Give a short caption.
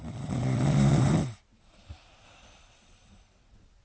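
A cat snoring.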